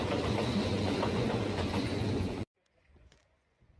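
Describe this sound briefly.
Kintetsu electric train passing at speed.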